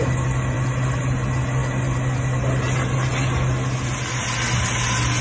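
Hot oil sizzling in a steel pot with green onion, green chilies and crushed mustard seed and garlic, stirred with a silicone spatula; the sizzle gets louder and brighter from about four seconds in. A steady low hum runs under it.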